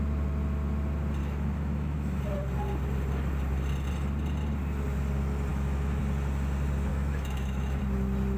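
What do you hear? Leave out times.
Hydraulic excavator's diesel engine running steadily, heard from the operator's cab while the boom and bucket dig mud from a drainage ditch. The engine note rises and falls slightly now and then as the machine works.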